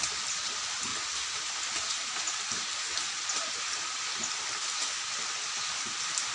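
Steady rain falling on wet ground and puddles: an even hiss with scattered faint drop ticks.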